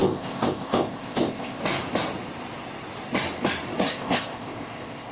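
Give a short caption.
Wheels of a passing EF65 electric locomotive and its two Chiki flatcars loaded with rails clacking over the rail joints: sharp clacks in quick pairs, about seven pairs, over a steady rolling rumble.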